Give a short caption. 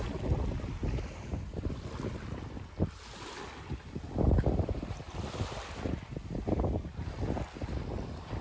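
Wind buffeting the microphone in uneven gusts.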